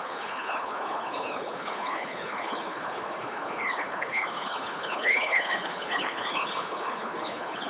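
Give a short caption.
Nature ambience: a steady insect trill with scattered short bird chirps coming in small clusters over a soft background hiss.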